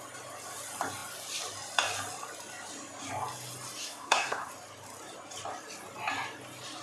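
Wooden spatula stirring rice in a non-stick pan, scraping through the rice and knocking sharply against the pan a few times.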